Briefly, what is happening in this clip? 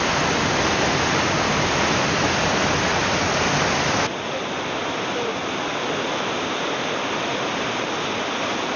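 Steady, loud rush of whitewater rapids.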